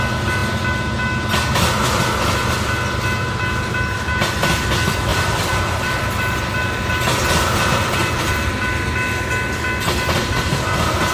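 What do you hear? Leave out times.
Union Pacific freight train's tank cars rolling past at speed: a heavy, steady rumble with rapid clickety-clack as the wheels cross the rail joints and diamond crossing. A thin, steady high-pitched ringing tone sits over the noise throughout.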